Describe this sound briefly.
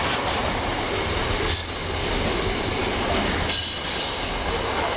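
Container wagons of a long intermodal freight train rolling past with a steady loud rolling noise. Brief high wheel squeals come several times.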